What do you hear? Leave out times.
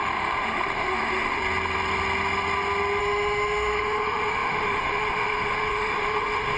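Motorcycle engine running at cruising speed, its pitch drifting slowly up and down as the speed changes, over a low rush of wind and road noise.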